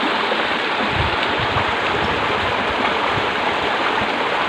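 Fast-flowing water rushing steadily along a narrow concrete drainage channel.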